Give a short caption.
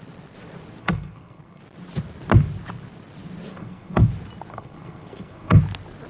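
Axe chopping into wood.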